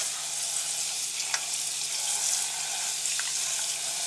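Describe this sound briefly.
Kitchen faucet running into a saucepan of just-cooked vegetables, a steady hissing splash of water, with a few light clicks of a slotted spoon against the pan.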